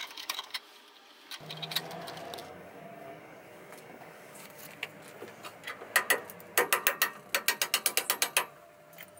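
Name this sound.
hammer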